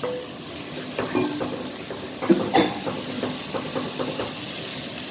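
Raw chicken pieces sizzling as they go into hot oil with fried onions and chillies in a pot, a steady hiss. Utensils knock against the pot a few times, loudest twice about halfway through, as the meat is tipped in and stirred.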